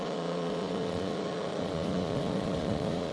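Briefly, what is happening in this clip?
Pressure washer running with a steady, unchanging hum, its wand spraying water over a car's bodywork with a constant hiss.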